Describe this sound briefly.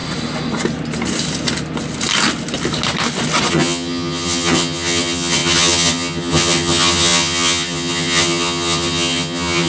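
A cardboard kit box being slit open with a hobby knife and opened by hand, with crinkling plastic parts bags and scattered sharp clicks and knocks.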